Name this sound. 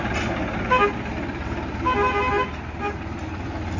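tractor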